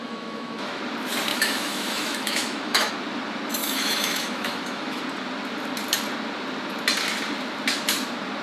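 Steel parts and tools being handled on a steel welding table: irregular clanks, clicks and short scrapes of metal on metal, starting about half a second in after a brief steady hum.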